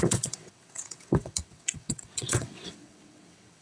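Typing on a computer keyboard: a quick run of keystrokes at first, then a few scattered keystrokes that stop before the end.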